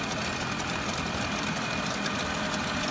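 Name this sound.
tractor engine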